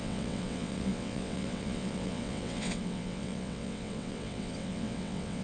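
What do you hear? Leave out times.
A small driver tightening the set screw of a shaft collar on a metal rod, giving a few faint metallic clicks over a steady low hum.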